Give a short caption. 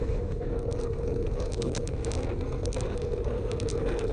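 Wind rushing over the microphone of a bicycle-mounted camera on a fast road descent: a loud, steady rush with a constant hum, peppered with small clicks and rattles.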